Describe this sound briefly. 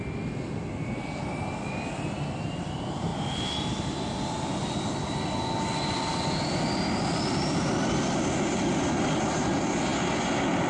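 Airbus A319 airliner's twin jet engines spooling up for take-off.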